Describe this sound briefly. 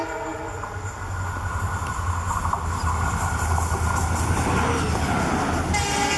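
EMD WDP4-family diesel locomotive running past at speed under its deep engine drone.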